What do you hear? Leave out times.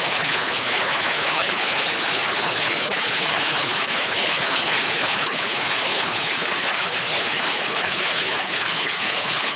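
Heavy rain falling steadily, a dense even hiss that starts suddenly.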